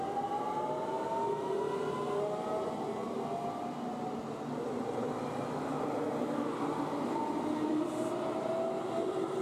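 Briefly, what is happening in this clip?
JR Kyushu 813 series electric multiple unit pulling away from a station: its VVVF inverter and traction motors whine on a few steady notes.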